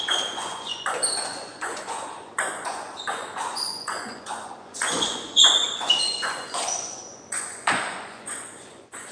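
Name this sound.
table tennis ball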